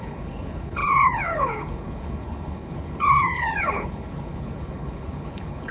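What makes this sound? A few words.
puppy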